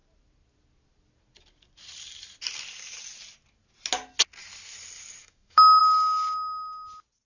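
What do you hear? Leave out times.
Hand crafting noises with scissors and plastic: two short rasping cuts or scrapes split by a sharp click.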